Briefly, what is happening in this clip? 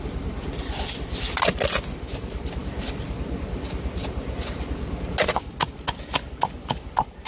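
Stone pestle pounding garlic, red chilies and salt in a wooden mortar.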